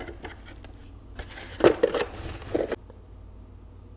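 Close handling noises during seed sowing: a few light clicks, then about a second and a half of sharp crackles and taps from the seed packet and plastic jug as seeds are tipped into a palm.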